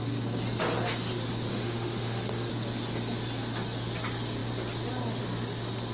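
Steady low room hum, with one sharp knock about a second in and a faint, softer tap later, over faint murmuring.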